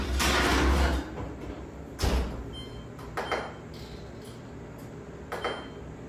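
Oven being loaded and shut: a sliding scrape, then a thump as the oven door closes about two seconds in, followed by a few short high beeps from the oven's control panel as the timer is set.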